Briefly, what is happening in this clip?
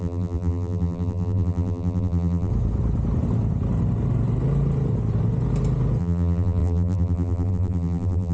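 Side-by-side UTV engine running steadily on a rough off-road trail, with a few faint knocks.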